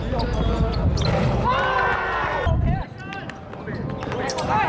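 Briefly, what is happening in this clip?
Basketball game: a ball bouncing on the hard court with sharp knocks throughout, among players' and onlookers' shouts and talk.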